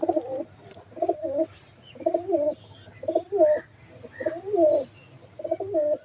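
Domestic pigeon cooing: a steady series of short, throaty coo phrases, about one a second.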